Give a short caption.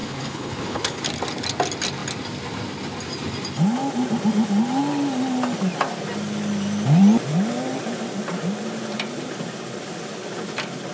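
An engine revs up and down in short repeated surges over a steady background noise.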